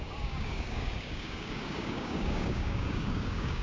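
Wind buffeting the microphone with a steady low rumble, over the wash of sea waves.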